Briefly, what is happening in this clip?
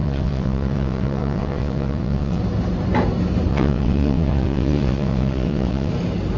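Steady low hum of bakery equipment, with a few sharp knocks and clatters.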